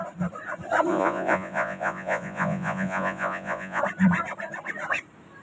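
Toothbrush bristles scrubbing shirt fabric in quick back-and-forth strokes, about six a second, stopping about five seconds in: stain remover being worked into an oil-paint stain.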